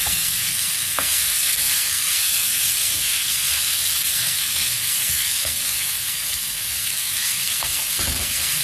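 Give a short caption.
Boiled amaranth leaves hitting hot oil and tempering in a kadai.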